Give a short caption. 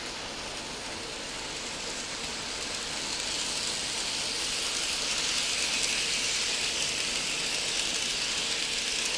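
N-scale model container freight train running on its track loop, a steady rolling hum of small wheels and motor.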